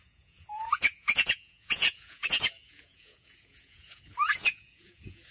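Baby monkey giving shrill squeals, about five in quick succession, then one more rising squeal a couple of seconds later.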